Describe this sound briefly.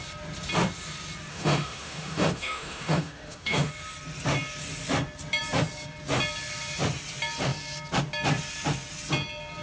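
Narrow-gauge steam locomotive working hard as it pulls a train away.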